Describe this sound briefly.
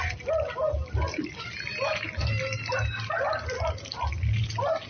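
A flock of domestic ducks feeding together in wet mud.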